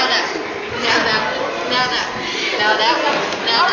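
Indistinct overlapping chatter of children's voices in a gym hall, with no single clear speaker.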